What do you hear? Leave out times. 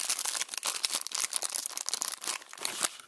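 A cardboard blind box being opened and a sealed foil blind bag crinkled and torn open by hand: a dense run of crackles and rustles, with a couple of short pauses.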